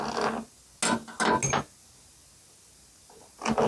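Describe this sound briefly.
Scattered short clicks and scrapes of a screwdriver turning the mounting screws of a plastic mower airbox.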